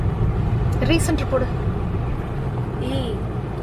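Steady low rumble of a car driving along a road, heard inside the cabin, with brief snatches of voices.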